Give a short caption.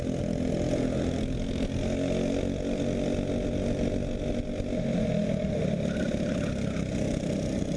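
Briggs & Stratton LO206 kart engine, a four-stroke single-cylinder, running at racing speed.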